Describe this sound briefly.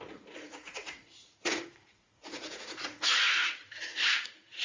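Magnetic balls clicking and snapping together in sharp, irregular clacks, mixed with short bursts of scraping and rustling as paper and panels of balls are moved about.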